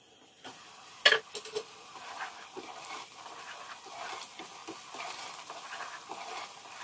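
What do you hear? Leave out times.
Spices frying in oil in an aluminium saucepan, sizzling while a spoon scrapes and stirs them.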